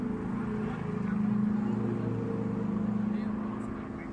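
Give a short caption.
Road traffic.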